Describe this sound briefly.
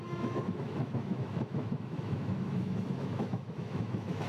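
Express train coach running along the track at speed, heard from its open doorway: a steady rumble of wheels on rail with clickety-clack over the rail joints.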